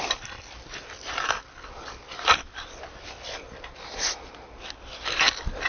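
Dry leaves crunching and rustling as a long-handled garden tool is stabbed down into a wooden compost bin, in irregular strokes about once a second, chopping up the heap.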